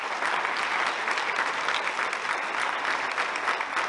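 An audience applauding steadily: many people clapping together.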